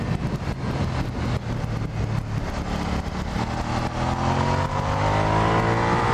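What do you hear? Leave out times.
2003 Suzuki SV650S's 645 cc V-twin engine under hard riding, heard from inside the rider's helmet.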